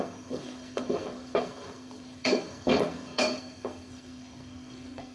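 A spoon scraping and clinking against a pot as chicken pieces are stirred with spices, in irregular strokes with the loudest few about two to three seconds in, then stopping, under a light sizzle of the chicken in hot oil.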